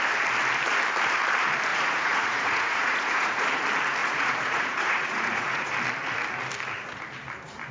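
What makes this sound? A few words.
audience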